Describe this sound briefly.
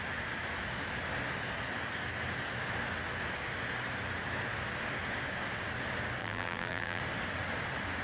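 Steady hiss of a compressed-air paint spray gun laying clear coat, over the rush of the paint booth's ventilation.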